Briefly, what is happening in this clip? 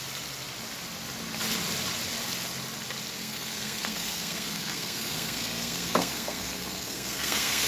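Food sizzling steadily in hot oil in a pan: a dense, hissing frying sound that swells a few times, with occasional light clicks from stirring.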